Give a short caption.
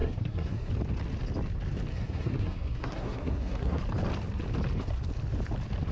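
Mountain bike running down a dirt trail: constant wind rumble on the microphone, with tyre noise and a steady stream of knocks and rattles from bumps.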